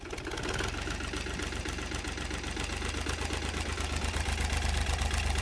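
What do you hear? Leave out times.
1974 Long 350 diesel tractor engine cold-starting.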